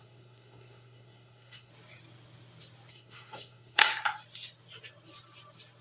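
A clear plastic container being picked up and handled beside the stove: a run of clicks and knocks starting about a second in, the loudest about halfway through, over a faint low hum.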